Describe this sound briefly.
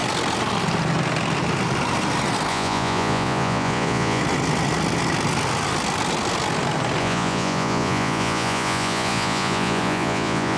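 Steady engine noise from a column of tracked armoured vehicles driving along a road toward the listener.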